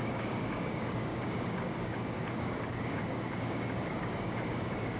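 A semi truck cruising on the highway: a steady, loud drone of engine and road noise, with a faint steady whine.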